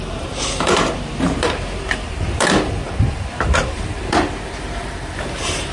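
Plastic firearm magazines being set down and shifted on a wooden bench: an irregular series of sharp clacks and knocks between about a half and four and a half seconds in.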